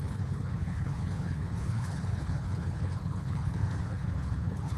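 Wind buffeting a phone's microphone: a steady, fluttering low rumble.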